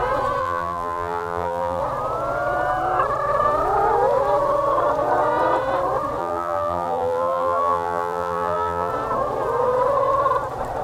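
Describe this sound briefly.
A large flock of free-range laying hens calling all at once: a continuous chorus of overlapping clucks and drawn-out calls that rise and fall in pitch.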